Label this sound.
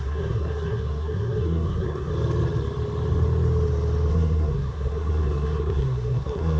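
car engine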